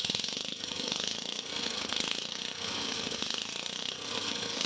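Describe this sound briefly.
Old Briggs & Stratton single-cylinder washing-machine engine running steadily.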